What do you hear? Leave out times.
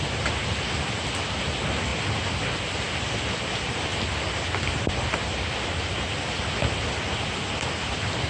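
Heavy rain falling steadily in a storm, a continuous hiss.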